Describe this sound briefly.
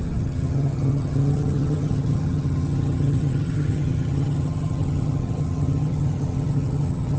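Marcopolo Senior Midi bus's diesel engine heard from inside the passenger cabin, pulling the bus along the road.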